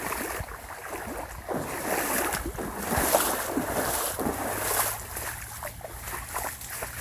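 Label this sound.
footsteps in water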